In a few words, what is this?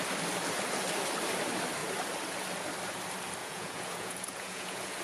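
sea waves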